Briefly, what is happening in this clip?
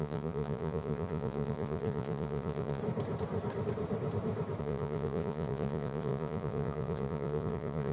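A battery-powered model steam locomotive running steadily along the track. Its drive gives a constant hum, under the rumble and quick clicking of its wheels on the rails.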